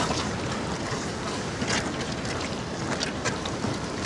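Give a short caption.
A long perforated metal ladle stirring and scraping against a large aluminium pot of steaming biryani masala gravy, in a scatter of short scrapes and knocks. Under it, a steady hiss of wind on the microphone.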